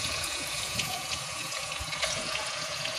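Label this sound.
frying chicken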